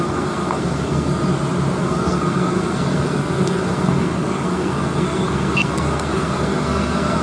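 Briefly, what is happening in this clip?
Diesel goods trucks running on the road below.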